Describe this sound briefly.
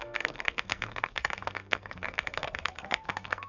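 Continuous fast typing on a NuPhy Gem80 mechanical keyboard fitted with a polycarbonate plate on its silicone-strip mount and PBT keycaps.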